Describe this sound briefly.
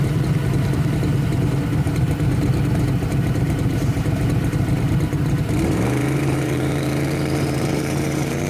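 Twin-turbo Chevrolet S-10 pickup's engine idling steadily at close range.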